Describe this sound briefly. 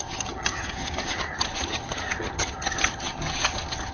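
Thin aluminium foil crinkling and crackling as it is crumpled in the hands.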